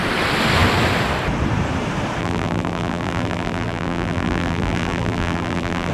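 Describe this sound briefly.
Lake Baikal waves washing onto the shore, with wind.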